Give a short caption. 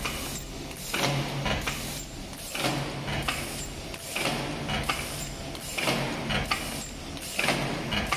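Fully automatic paper lunch box forming machine running in steady cycles of about 38 a minute.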